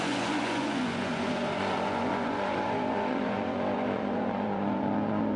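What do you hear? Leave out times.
Two super stock drag cars' V8 engines at full throttle, launching off the line and pulling away down the strip.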